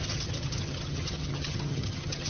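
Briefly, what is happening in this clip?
Wood fire burning: a steady low rumble of flame with constant, irregular crackles and spitting from the burning wood.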